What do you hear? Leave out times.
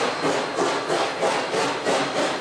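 Queensland Rail BB18¼ class steam locomotive starting away with a train.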